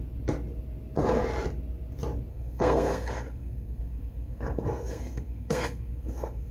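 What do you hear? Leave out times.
Fingers sweeping sliced spring onions across a plastic cutting board into a bowl: a few short, soft scraping rustles.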